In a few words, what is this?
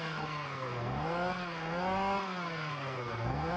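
brush cutter engine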